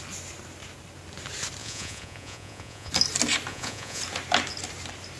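Bengal cat rolling and rubbing on a corrugated cardboard scratcher: soft, scratchy rustles of fur and paws against the cardboard, in a few short clusters a little past the middle.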